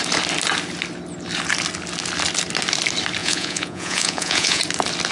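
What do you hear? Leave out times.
Crunchy foam slime being kneaded and stretched by hand: clear slime packed with foam beads, giving dense, irregular crackles and pops as the beads crunch and the sticky slime pulls apart.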